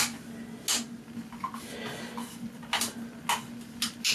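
Flat iron being handled while curling hair: about six sharp, irregular clicks as its plates clack together and shut on the hair, the loudest right at the start.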